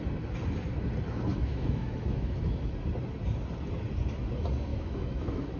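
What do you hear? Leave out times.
Freight train tank cars rolling past close by: a steady rumble of steel wheels on the rails, with occasional clicks from the wheels.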